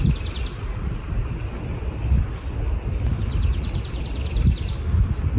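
Wind rumbling on the microphone, with a small bird's rapid trill twice and a few dull thumps, the loudest just before the end.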